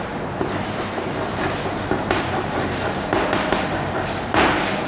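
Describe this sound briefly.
Chalk scratching across a blackboard as words are written, in short scraping strokes with a few sharp taps of the chalk against the board.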